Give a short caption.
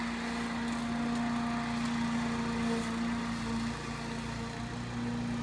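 Greenfield rotary lawn mower's Briggs & Stratton 850 I/C single-cylinder petrol engine running steadily while mowing grass.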